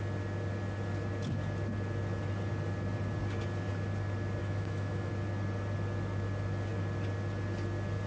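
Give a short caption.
Steady low hum inside a stationary InterCity 225 passenger coach.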